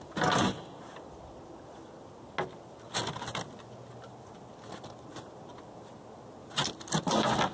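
Dogs pawing and nosing at wooden deck boards: a few short scrapes and scuffles with a sharp knock, then a denser flurry of them near the end.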